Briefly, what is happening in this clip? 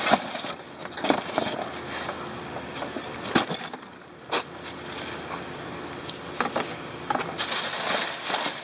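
Cardboard, plastic bags and paper rustling, crinkling and crunching in uneven bursts as gloved hands dig through dumpster debris, with scattered clicks and knocks from the stiff packing material being moved.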